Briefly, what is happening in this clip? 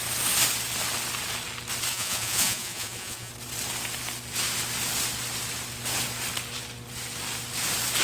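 Irregular rustling and crinkling as gloved hands dig through loose soil, dry stalks and black plastic mulch to pull up Chinese artichoke tubers. A faint steady low hum runs underneath.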